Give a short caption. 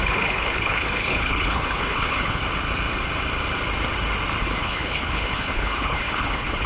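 Motorbike running steadily at riding speed, heard from a camera mounted on the bike, with a low, uneven wind rumble on the microphone.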